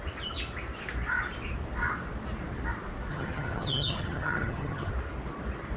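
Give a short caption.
Crows cawing repeatedly outdoors, with a few short high chirps from other small birds, over a low steady background rumble.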